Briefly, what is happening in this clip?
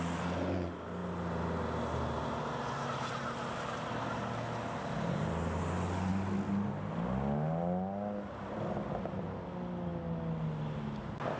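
Car engines revving hard during burnouts and drifts, with tyres spinning. The engine note rises and falls again and again.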